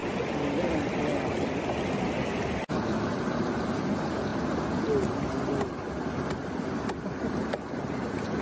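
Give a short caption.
Small rocky stream running over rocks close by: a steady wash of water noise.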